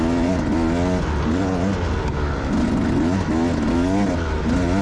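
Husqvarna enduro dirt bike engine being ridden hard over whoops on a dirt trail, its pitch rising and falling again and again as the throttle is rolled on and off, roughly once a second.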